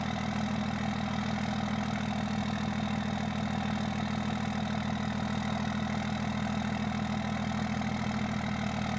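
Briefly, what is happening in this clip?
Cummins 24-valve 5.9 L inline-six turbodiesel in a Dodge Ram 2500 idling steadily, cold, in sub-zero air shortly after a cold start.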